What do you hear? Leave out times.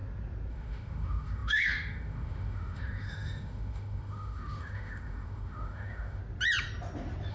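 Cockatiel chattering softly at its reflection.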